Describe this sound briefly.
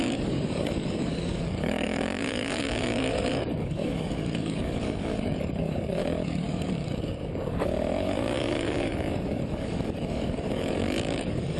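Dirt bike engine revving up and down again and again as the throttle is opened and closed through the track's straights and turns, heard close from the rider's helmet.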